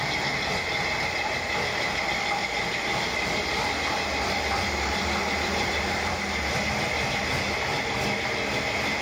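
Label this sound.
diesel engine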